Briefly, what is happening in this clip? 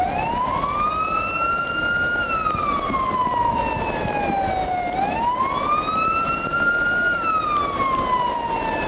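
Ambulance siren wailing.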